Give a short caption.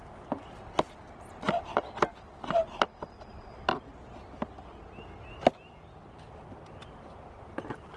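Wooden slats being pried off two bee shipping packages with a flat metal tool: a string of sharp, irregular wooden cracks and knocks as the nailed crossbars give way.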